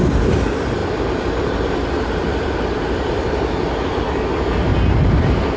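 Two CSX diesel locomotives idling side by side: a steady low engine rumble that swells briefly about four and a half seconds in.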